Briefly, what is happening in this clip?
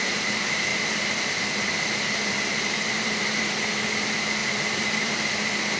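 F-15SG start-up: a steady turbine whine with a rushing, hissing noise.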